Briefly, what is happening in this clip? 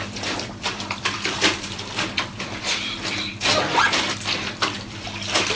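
Wet laundry being trodden underfoot in a plastic basin of soapy water: irregular squelching and splashing, over a steady low hum.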